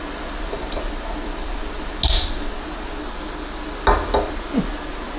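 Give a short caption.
Clicks and knocks from a glass condiment jar and a soy sauce bottle being handled.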